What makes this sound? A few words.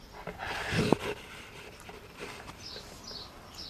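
puppy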